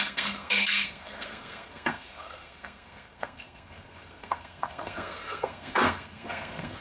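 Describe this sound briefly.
Tools knocking and scraping on the rusty metal of an old drain sump.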